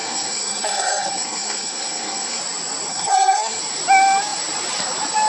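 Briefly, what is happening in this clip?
Steady high-pitched drone of forest insects.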